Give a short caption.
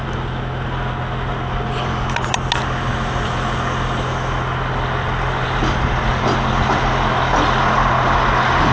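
Diesel multiple unit 222M-001 shunting.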